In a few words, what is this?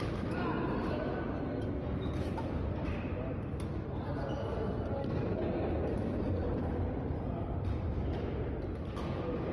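badminton racket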